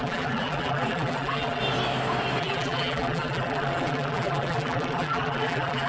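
Restaurant room tone: a steady low hum, as from kitchen refrigeration or ventilation, with faint voices in the background.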